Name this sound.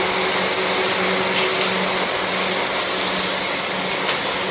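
ferry engine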